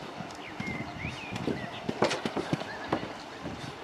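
Montaz Mautino basket lift at its station: irregular clicks and knocks as a group of baskets moves slowly through, the loudest knock about two seconds in. A couple of short squeaky gliding chirps come about a second in.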